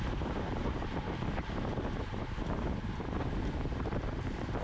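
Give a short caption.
Steady wind rush buffeting the microphone of a camera riding on a racing bicycle at speed.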